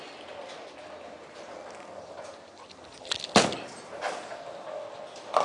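Bowling ball rolling down a wooden lane with a low, steady rumble, then a sharp crash of pins about three seconds in, followed by smaller pin clatter. The ball struck the head pin and did not carry a strike.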